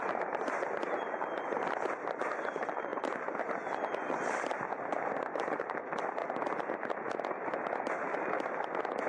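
New Year's Eve fireworks and firecrackers going off all over the city: a dense, unbroken crackle of many bangs and pops, with a few faint whistles of rockets.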